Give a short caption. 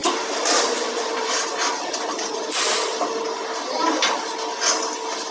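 Round duct elbow making machine running with a steady hum while a sheet-metal duct section turns through its rollers.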